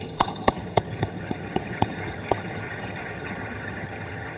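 Audience applause: a run of sharp single claps, about four a second, over a soft spread of clapping that slowly fades.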